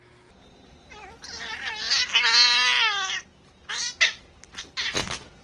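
Domestic cat yowling: one long drawn-out yowl with a wavering pitch starting about a second in, then a couple of shorter cries. Short noisy bursts follow near the end.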